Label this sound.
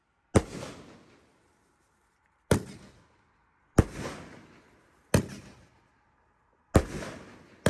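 fireworks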